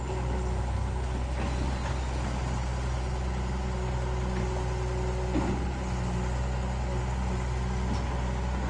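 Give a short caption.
Kobelco excavator's diesel engine running steadily while digging, with a few sharp knocks scattered through.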